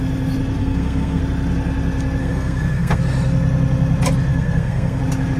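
LS XR4140 tractor's diesel engine running and working harder for a few seconds as the front loader tries to lift a round bale on clamp-on pallet forks. Three sharp clicks come in the second half.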